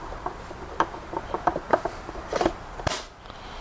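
Light, scattered wooden clicks and taps as a thin wooden divider is slid into the slots of a small wooden box, a few separate knocks spread across the moment.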